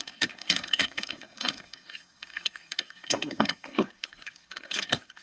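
Rapid metallic clicking and clinking from a threaded-rod clutch spring compressor being turned down on a steel clutch drum of a Mercedes 722.6 automatic transmission. A few sharper metal clinks that ring briefly come near the end.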